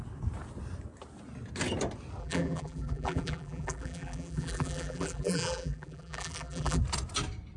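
Car door being opened and someone climbing into the driver's seat: a string of clicks and knocks with keys jangling, the loudest knock about two seconds in.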